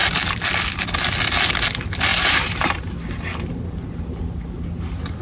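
Clear plastic packaging crinkling and tearing as a clip-on phone LED light is unwrapped, for about three and a half seconds, then a few faint clicks of the light being handled.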